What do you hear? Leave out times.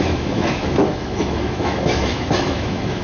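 Passenger coach rolling slowly, its wheels clacking irregularly over rail joints above a steady running rumble, heard from aboard the train.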